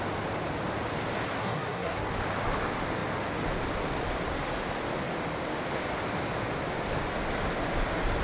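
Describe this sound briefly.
Ocean surf breaking and washing up on a sandy beach: a steady rushing noise.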